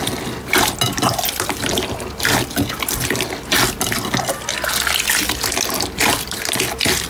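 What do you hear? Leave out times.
Clear slime mixed with foam beads being poked and squeezed by hand: a dense run of wet squelches, pops and crackles.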